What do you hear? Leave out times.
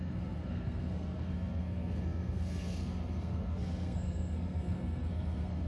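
Diesel passenger locomotive running steadily close by, a deep, even hum.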